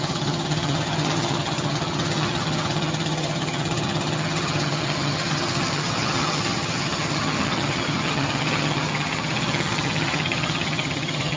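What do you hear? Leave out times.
Diesel tipper truck engine running as the truck pulls away, with a lot of hiss above the engine note.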